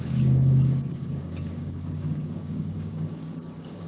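Steady low hum, a little louder during the first second, with faint room noise over it.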